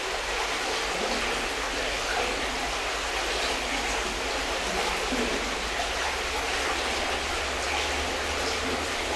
Utena, Lithuania, under the small bridge
small omni mics under the bridge
Utenos rajono savivaldybė, Utenos apskritis, Lietuva, 26 October 2020